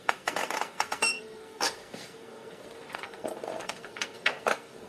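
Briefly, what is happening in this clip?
Cables and connectors being plugged in and handled at the back of a computer setup: a series of plastic and metal clicks and knocks.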